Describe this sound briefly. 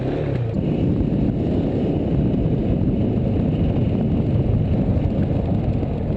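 Motorcycle engine running under a dense low rumble while riding a gravel road.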